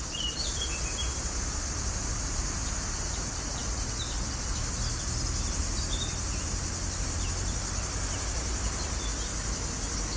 Parabiago MI, Italia - Oasi di pace e di bellezza
All'oasi di pace e di bellezza